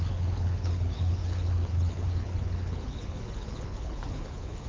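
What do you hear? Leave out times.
Footsteps on a dirt-and-gravel path, with small birds chirping now and then.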